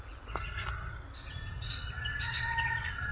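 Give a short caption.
Birds chirping and calling.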